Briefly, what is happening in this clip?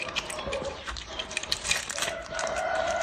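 A raccoon gnawing and licking at a chicken egg: a rapid, irregular stream of small wet clicks and crunches of teeth and tongue on the eggshell. Faint drawn-out calls sound in the background a few times.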